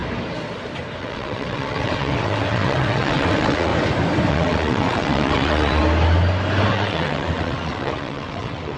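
Heavy dump truck's diesel engine and tyres passing close by on a wet haul road. The sound builds to its loudest about six seconds in, then fades as the truck moves off.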